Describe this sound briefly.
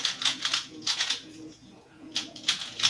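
A QiYi Valk 3 M magnetic 3x3 speedcube being turned fast during a speedsolve: quick runs of light plastic clicks and clacks.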